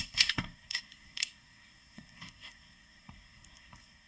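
A knife cutting into a baked apple cake in its pan: a quick run of crisp clicks and scrapes in the first second and a half, then a few faint ticks.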